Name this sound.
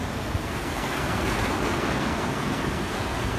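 ocean waves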